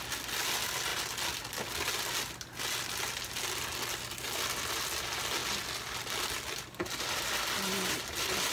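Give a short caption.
Thin clear plastic bag crinkling as it is pulled off an airbrush compressor.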